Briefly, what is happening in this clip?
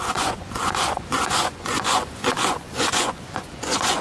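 A knife slicing through red pepper and red onion onto a plastic chopping board.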